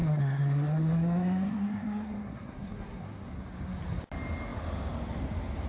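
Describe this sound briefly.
Supercar engines in a run of short clips. A Mercedes SLS AMG V8 idles and is blipped several times, its revs rising and falling.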